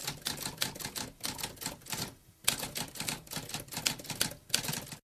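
Manual typewriter keys clacking in quick succession, with a short pause about two and a half seconds in. The typing stops abruptly a little after five seconds in.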